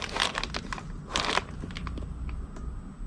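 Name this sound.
plastic packaging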